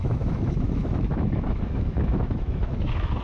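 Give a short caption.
Wind buffeting a helmet-mounted GoPro's microphone while a downhill mountain bike rattles over a dirt trail at speed.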